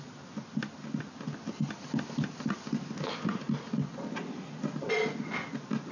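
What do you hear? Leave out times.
Fingers pressing and patting a lump of play dough flat against a wooden tabletop.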